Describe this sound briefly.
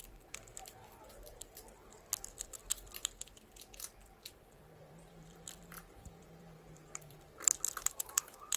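Pet rat chewing and crunching a cheese snack: quick sharp crunches in irregular bursts, with short pauses between mouthfuls.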